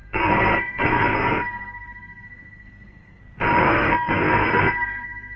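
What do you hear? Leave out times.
Rotary dial telephone bell ringing in double rings.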